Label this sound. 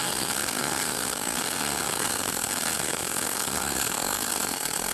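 MIG welder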